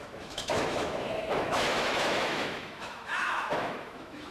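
Several heavy thuds of wrestlers' bodies hitting the ring canvas and boards, with noisy ringing tails in between.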